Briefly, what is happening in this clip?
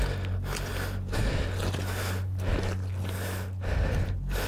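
Handling noises of a rifle and gear being worked in wet mud: scrapes and rustling.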